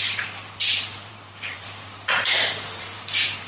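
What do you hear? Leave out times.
Shoes stepping and scuffing on a tiled floor.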